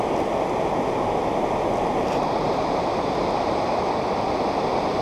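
Floodwater of the river Lomme in spate, rushing steadily and loudly below.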